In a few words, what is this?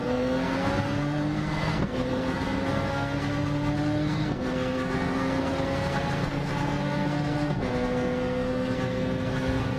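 car engine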